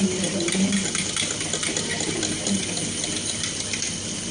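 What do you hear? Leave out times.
Kitchen clatter: pots, pans and metal utensils clinking and knocking.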